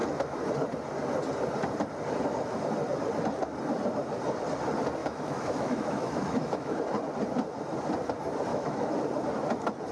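Narrow-gauge railway carriage running along the track, heard from on board: a steady rumble from the wheels and coach, with faint scattered clicks from the rails.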